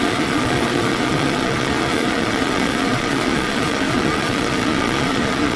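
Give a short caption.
Kitchen range hood fan running steadily: an even rush of air with a low hum underneath.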